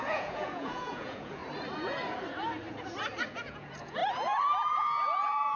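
Concert audience chattering in a large hall. About four seconds in, several fans break into long, held cheers together, the loudest part.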